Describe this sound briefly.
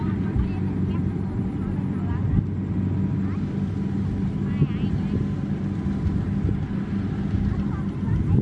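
Diesel engine of a combine harvester running steadily, a constant low drone with no change in speed.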